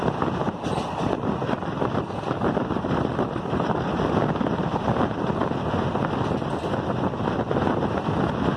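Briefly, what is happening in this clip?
Steady running noise of a moving train heard from a coach window, with wind on the microphone.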